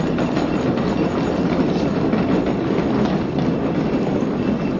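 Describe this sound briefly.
Street traffic with trams and horse-drawn drays.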